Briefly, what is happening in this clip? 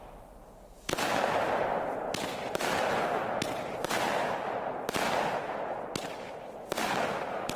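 Mad Ox 'Monkey Wrench' 200-gram firework cake firing its run of shots.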